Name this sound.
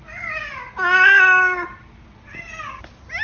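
cat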